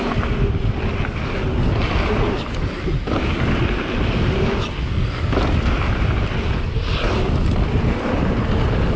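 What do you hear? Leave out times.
Wind buffeting the microphone on a fast e-mountain-bike ride, over the rumble of tyres on the dirt trail. A faint wavering whine from the e-bike's motor comes and goes, and a few sharp knocks come from bumps and landings.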